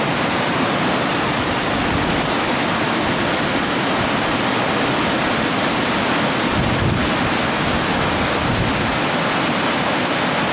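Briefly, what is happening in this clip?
Steady rush of water flowing through a dam: an even, unpitched hiss.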